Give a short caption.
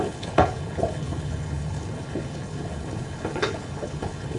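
A wooden spatula scrapes and taps in a nonstick frying pan as cauliflower, onion and tomato are stirred, over a steady frying sizzle.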